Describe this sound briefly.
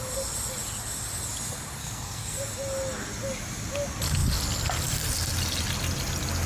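Walnut paste being worked by hand in an unglazed clay grinding dish.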